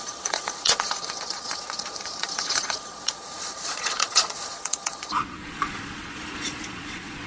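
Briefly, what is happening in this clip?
Hands removing the top cover of an aircraft compass detector head: a run of small clicks, taps and scrapes.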